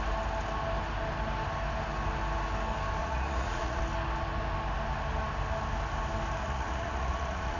Soundscapes > Urban
Dunkerque StationEpuration
Sewage treatment plant in Dunkerque; general industrial atmosphere, with a few harmonics. A Bicycle is passing at +/- 2'. Some cicadas in the background. EM272 electret omni mics in AB stereo
atmosphere, Dunkerque, industrial, industry